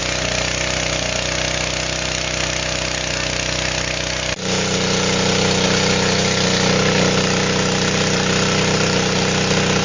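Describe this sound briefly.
Small petrol-engined portable water pump running steadily at full speed, pumping water out of a pond.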